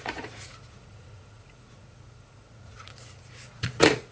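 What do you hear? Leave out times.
Two sharp plastic clacks of a hot glue gun being handled.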